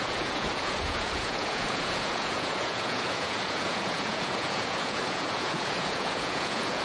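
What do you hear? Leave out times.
Small creek rushing and babbling steadily.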